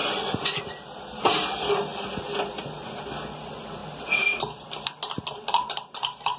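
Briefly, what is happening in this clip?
Metal spatula stirring Maggi noodles in an aluminium pot, knocking and scraping against the pot, over a steady hiss.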